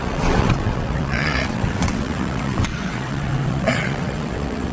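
Steady low vehicle rumble, with a few sharp clicks and short rustling scrapes from the pickup canopy's sliding window and hatch being handled.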